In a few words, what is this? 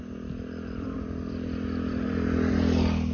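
motor vehicle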